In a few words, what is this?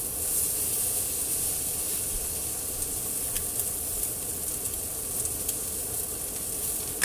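frying pan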